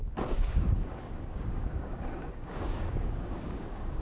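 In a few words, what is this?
snowboard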